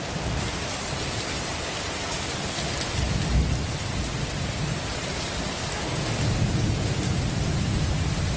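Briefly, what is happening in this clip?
Heavy rain falling steadily.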